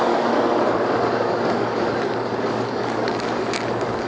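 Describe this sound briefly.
Continuous rolling noise of a bicycle ride picked up by a camera mounted on the bike: tyre and road rumble under a faint steady hum, with a few sharp clicks and rattles from bumps in the street.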